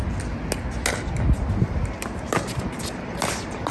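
Pickleball rally: the hollow plastic ball pocking off paddles and the court, about five sharp hits, the loudest two near the end.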